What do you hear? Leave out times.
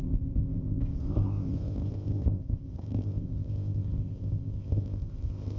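Wind rumbling on the microphone of a camera riding on a moving bicycle, with road noise underneath.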